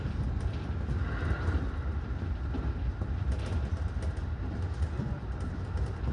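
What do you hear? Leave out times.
JR 211 series electric commuter train running along the track, heard from just behind the driver's cab: a steady low rumble of wheels on rail with occasional light clicks.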